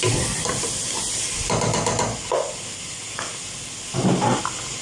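Raw chicken pieces sizzling in hot oil with fried onions in a nonstick pot, with a steady hiss, while a spatula stirs them, scraping and clicking against the pan about two seconds in and tapping a few times after.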